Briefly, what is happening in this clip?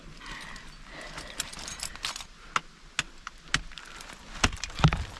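Ice axe picks and crampon points striking a frozen waterfall: irregular sharp chops and cracks into the ice, with metal climbing gear clinking on the harness.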